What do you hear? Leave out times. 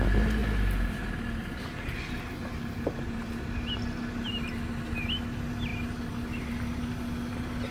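A vehicle engine, most likely the Jeep Wrangler's, idling with a steady, even hum.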